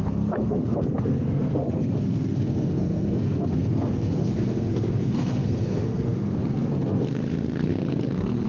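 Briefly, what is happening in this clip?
Adventure motorcycle engine running under way on a dirt track, its pitch rising and falling again and again as the rider rolls the throttle on and off and changes gear.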